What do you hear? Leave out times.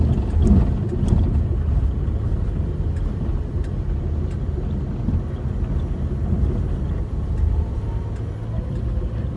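Car driving along a rough gravel road, heard from inside the cabin: a steady low rumble of engine and tyres.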